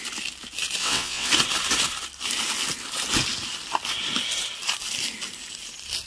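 Plastic bubble-wrap bag being handled and pulled open, with irregular crinkling and rustling.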